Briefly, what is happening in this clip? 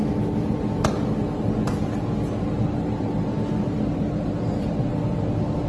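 Steady hum of running woodworking machinery.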